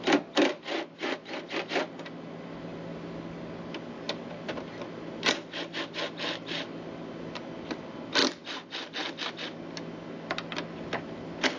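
Ratchet with an 8 mm socket on a long extension, clicking in quick runs as screws are backed out of an outboard's midsection cowling. There are several bursts of clicks over a steady low hum.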